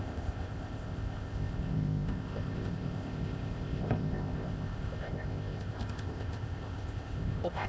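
Van-mounted BraunAbility wheelchair lift lowering its platform to the ground, with a steady low mechanical hum.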